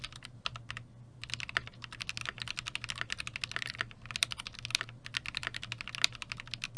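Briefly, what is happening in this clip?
Fast, continuous typing on a KBD67 MKii mechanical keyboard with NovelKeys Cream linear switches on a brass plate and GMK keycaps: a dense stream of key clacks with a few brief pauses. The switches are broken in and sound fairly even in pitch and tone.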